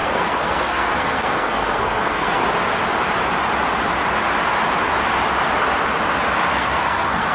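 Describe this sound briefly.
A train running past on the rail line, its wheels rolling over the track.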